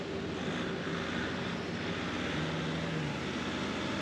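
A vehicle engine running steadily, its pitch shifting a little, as it drives slowly over a muddy track.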